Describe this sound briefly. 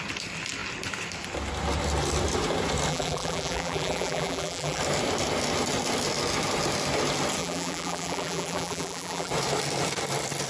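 Sound decoder of an N-scale Piko class 221 model diesel locomotive playing its diesel engine sound through the model's small speaker, with a stream of light clicks from the model running on its track.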